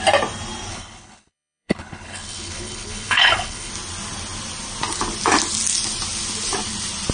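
Amla (Indian gooseberry) pieces sizzling in ghee in a steel kadai on low flame as they cook down soft, with a steel lid lifted off at the start and a wooden spatula scraping and stirring the pieces. The sizzle cuts out for about half a second about one and a half seconds in.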